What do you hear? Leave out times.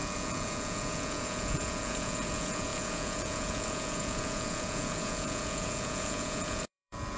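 Ultrasonic system running in a water-filled tank: a steady droning hum with several held tones, the audible side of the ultrasonic vibration and cavitation in the water.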